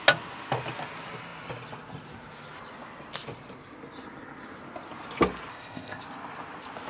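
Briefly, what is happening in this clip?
Metal tapping and clanking at a tow truck's hydraulic cylinder mount.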